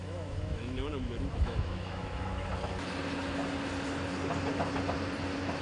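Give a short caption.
Doosan tracked excavator's diesel engine running steadily at a construction site.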